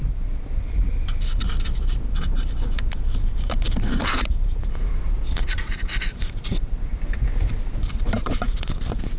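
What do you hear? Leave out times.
Handling noise from a small camcorder being moved about inside a car.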